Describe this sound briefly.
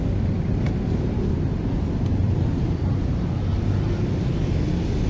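Steady low rumble of road traffic from a busy city street, with no clear single event standing out.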